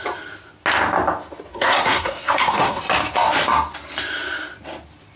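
Clanks and scrapes as the cast metal cover of a neon sign transformer's housing is taken off, with sharp knocks about a half and one and a half seconds in, then smaller rattles that die away.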